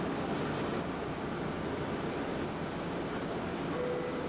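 Steady rumbling noise inside an automated people-mover train car, with a brief low tone about four seconds in.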